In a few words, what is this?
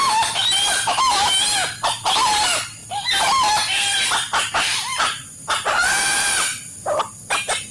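rooster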